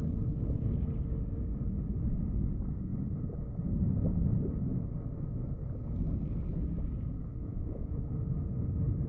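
Steady low underwater machinery rumble with a faint steady hum, swelling slightly about four seconds in.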